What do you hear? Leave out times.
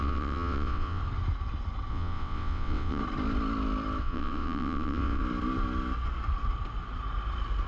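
Enduro dirt bike engine on rough single-track, revving up and dropping back again and again as the rider works the throttle, over a constant rushing noise.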